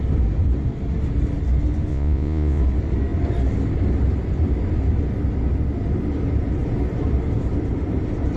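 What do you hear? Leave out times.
MTR Island Line M-Train running, heard from inside the passenger car: a steady, loud low rumble of wheels on rail and running gear, with a few faint clicks.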